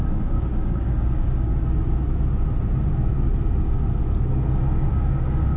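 Steady engine and road noise of a GAZelle Next light truck while driving, heard from inside the cab.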